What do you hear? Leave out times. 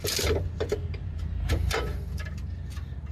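Small metallic clicks and rubbing as the rear brake hose's banjo fitting is worked off the caliper by hand.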